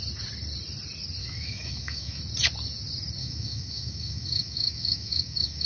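Steady high-pitched chorus of crickets and other insects, with a pulsing trill of about five beats a second joining about halfway. A single sharp click is heard a little under two and a half seconds in, the loudest sound here.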